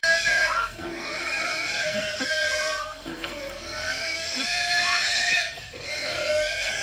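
Several pigs squealing, their drawn-out calls overlapping.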